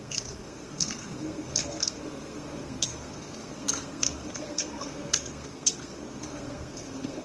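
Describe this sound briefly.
Close-miked mouth chewing food.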